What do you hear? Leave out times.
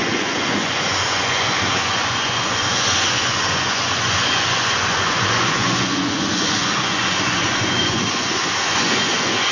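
Jet engines of a Boeing 777-300ER running as the airliner taxis and turns onto the runway.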